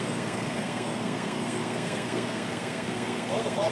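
Steady low mechanical hum with a few fixed tones, like an idling engine or running machine. A few short rising squeaky glides come near the end.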